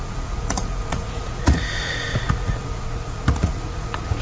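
A few scattered clicks of computer keys and a mouse, over a faint steady hum, with a brief soft hiss about two seconds in.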